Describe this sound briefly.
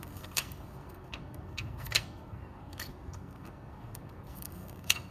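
Irregular sharp clicks and light taps of small hard objects, about eight in all and a few of them louder: a phone and small repair tools being handled on a workbench. A low steady hum runs underneath.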